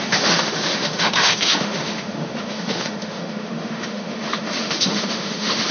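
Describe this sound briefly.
Ferrets scampering and rummaging among their toys and plastic play balls.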